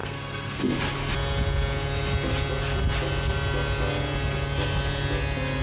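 Hetty toy vacuum cleaner's small battery motor running with a steady electric hum, with a few light knocks as the nozzle is pushed over the carpet.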